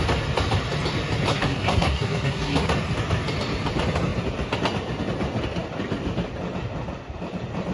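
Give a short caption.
JR Marine Liner rapid electric multiple unit approaching and passing close by, building up steadily.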